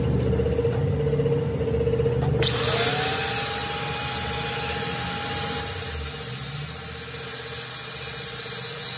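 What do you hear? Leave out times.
Angle grinder with a thin cut-off disc running.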